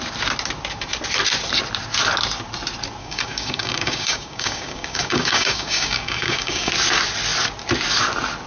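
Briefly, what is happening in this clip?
A sheet of kami origami paper being folded and creased by hand: intermittent rustling and crinkling.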